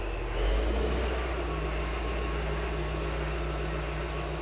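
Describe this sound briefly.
Heavy mining haul-truck tractor's diesel engine running under load as it moves a low loader carrying a drill rig.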